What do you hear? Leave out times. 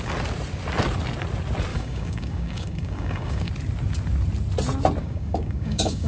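Scattered light clicks and clinks of metal camping bowls, cups and utensils over a steady low rumble.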